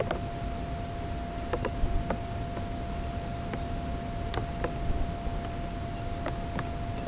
neoscenes: corn snow on hat
Toano Mountains, NV, USA, 22 April 2010, ~14:00